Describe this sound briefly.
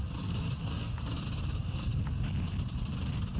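Gas Gas EC 250 enduro motorcycle engine running under changing throttle, its pitch rising and falling as it revs up and eases off on a rough dirt track.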